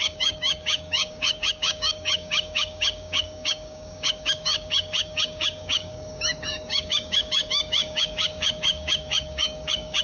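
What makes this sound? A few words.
kestrel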